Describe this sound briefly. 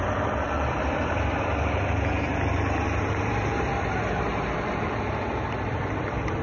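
Fire trucks' heavy engines running as they roll slowly past, a steady low rumble.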